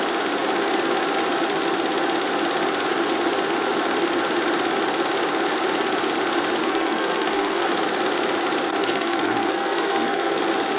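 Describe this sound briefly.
A cine film projector running with a steady mechanical whirr and clatter whose pitch never rises or falls.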